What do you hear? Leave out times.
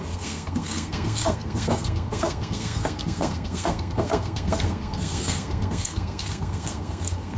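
Self-adhesive linen poster being peeled off its paper backing and smoothed down by hand onto sheet metal: paper rustling and crackling with hand rubbing.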